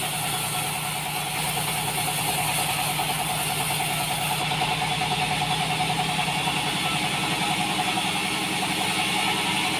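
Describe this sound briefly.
Large 36-inch sawmill bandsaw running steadily as its blade saws a salam wood log into beams.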